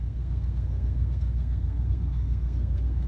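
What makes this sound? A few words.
vehicle engine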